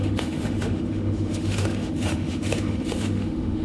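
Scissors snipping a bunch of green onions into a bowl, a short crisp snip about three times a second, over a steady low hum.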